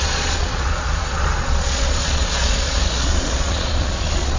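Fire hose jet spraying water onto a burning car: a steady rushing hiss that swells a little now and then, over a continuous low rumble.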